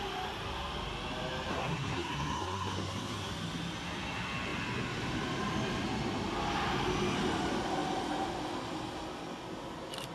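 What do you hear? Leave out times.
Class 323 electric multiple unit accelerating along the platform.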